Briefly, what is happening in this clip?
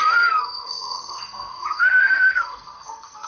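Caged birds calling in a dove aviary.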